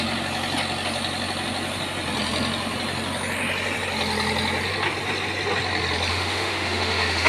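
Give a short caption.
Manitou backhoe loader's diesel engine running steadily while the backhoe digs, swelling and easing as the arm works. Several sharp knocks sound from the digging.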